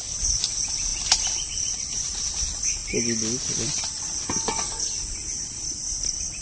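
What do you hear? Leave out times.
Steady, high-pitched chirring of insects, with scattered knocks and splashes as a bamboo slat fish trap is lifted out of shallow water and handled.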